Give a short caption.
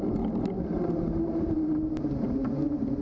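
Wind and riding noise on a camera mounted on a moving bicycle: a steady rumble with a hum that drifts slowly up and down in pitch, and a few faint ticks early on.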